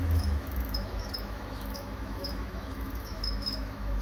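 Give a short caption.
Crickets chirping.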